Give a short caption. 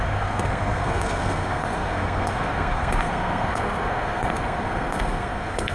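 Steady low rumble and hiss of ambient noise.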